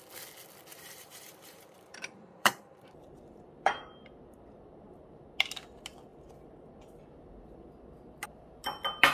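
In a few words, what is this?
frying food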